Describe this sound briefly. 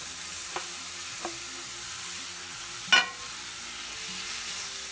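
Chopped tomatoes sizzling as they go into hot oil and fried onions in a stainless steel pan, the hiss rising as they land. A wooden spatula stirs them with a few sharp knocks.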